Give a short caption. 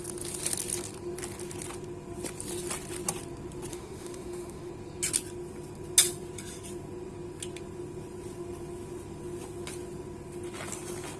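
Clear plastic bags crinkling and rustling in irregular bursts as sandwiches and boxed drinks are handled and packed into them.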